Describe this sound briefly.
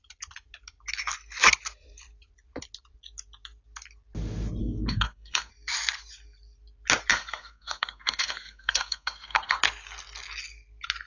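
Handling sounds of plastic slime containers and clay pieces.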